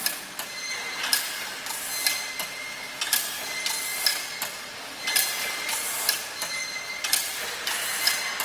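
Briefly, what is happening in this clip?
Crimped wire mesh weaving machine running.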